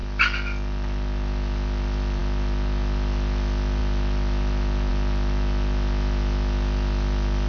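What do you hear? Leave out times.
Steady electrical mains hum with a stack of even overtones, unchanging throughout.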